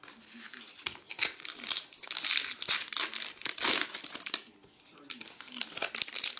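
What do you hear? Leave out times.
Foil-lined trading card pack wrappers being torn open and crinkled by hand, in repeated irregular bursts of crinkling and tearing.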